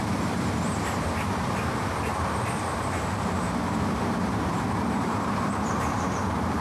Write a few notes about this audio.
This is the sound in a clearing in the Glen of the Downs, of different birds, aeroplanes and the traffic on the N11. There was a road protest in this nature reserve at which I briefly lived in the Autumn/Winter of 1997 and we had a reunion this year to mark 20 years since the first protest tent went up. I also returned to the Glen one Autumn in the early 00s to re-record my vivid memories of having lived there, all of which were writ in sound. You can hear how loud the road is. Recorded with sound professional binaural microphones and an R-05.